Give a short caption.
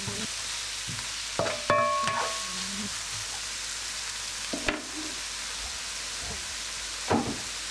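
Diced onions and garlic sizzling in hot fat in a wok as they are lightly browned, with a steady sizzle throughout. A slotted spoon stirs and scrapes them.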